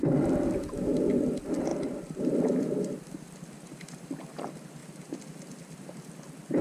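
Muffled underwater rushing of water against an underwater camera housing, in two bouts with a quieter stretch between, over scattered faint clicks.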